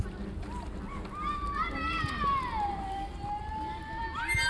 cologne, chorweiler, elementary school, kids air instrument orchestra
kids rehearsing open air with different air instruments
soundmap nrw: social ambiences/ listen to the people in & outdoor topographic field recordings
22 June 2007, ~16:00